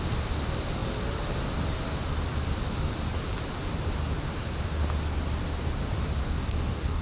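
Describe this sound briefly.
Wood fire burning in a fire pit: a steady hiss with a few faint crackles, over a low steady rumble.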